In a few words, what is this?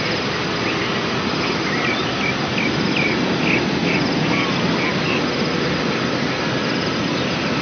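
insects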